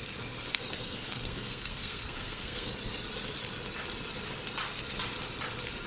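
Strong wind buffeting the microphone, a steady low rumble, with faint scattered crackles over it, likely from the grill fire.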